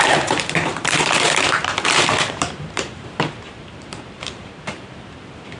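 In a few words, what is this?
packaging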